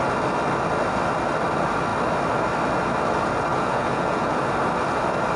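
Outdoor central air conditioner condensing unit running with a steady, unchanging noise.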